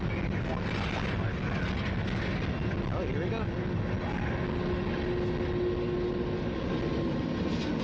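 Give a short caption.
Covered hopper cars of a freight train being shoved slowly past, steel wheels rolling and clattering on the rails, with heavy wind noise on the microphone.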